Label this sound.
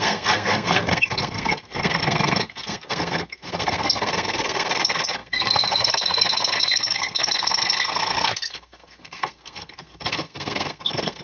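handsaw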